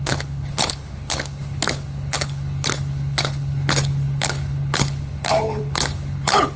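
Marching footsteps of a four-person Navy color guard stepping in unison on stone paving: sharp shoe strikes at an even cadence of about two steps a second, over a steady low hum. A shouted command, "Forward", cuts in about five seconds in.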